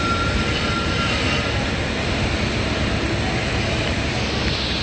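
Steady low rumble and hiss of railway-platform ambience beside a standing passenger train, with a faint high whine in the first second and a half.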